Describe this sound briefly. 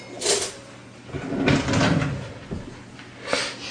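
A kitchen knife cutting through a round of scone dough on a floured countertop: a few brief scrapes and rustles.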